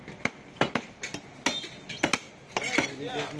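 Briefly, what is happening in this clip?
Heavy curved cleaver chopping beef on a wooden stump block.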